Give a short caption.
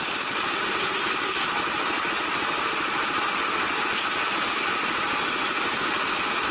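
Band saw running steadily while its blade resaws a curved acacia blank into thin strips. The machine noise is continuous, its higher cutting sound shifting a few times as the wood is fed through.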